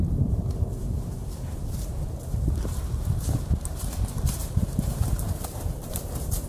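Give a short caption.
Hoofbeats of a horse cantering over woodland ground.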